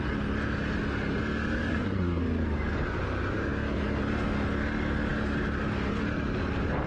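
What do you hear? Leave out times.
Can-Am Renegade ATV's V-twin engine running on a trail ride. Its pitch rises and falls several times.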